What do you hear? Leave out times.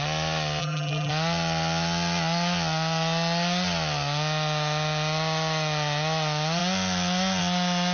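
Chainsaw idling low.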